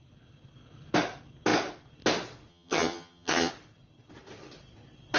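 Seven sharp, irregularly spaced impacts, each fading over a fraction of a second, with a pause of about a second and a half before the last two.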